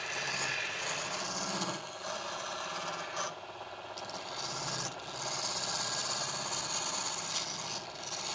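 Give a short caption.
A wood lathe spinning a cylindrical blank while a hand-held turning chisel cuts into it: a loud, continuous cutting noise over the lathe's running.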